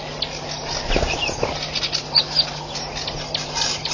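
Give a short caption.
Small birds chirping and calling around a waterhole, many short overlapping chirps going on throughout, over a faint steady low hum.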